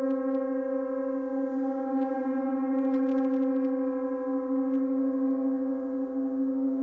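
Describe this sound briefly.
Large tam-tam gong played continuously, sounding a loud, sustained drone.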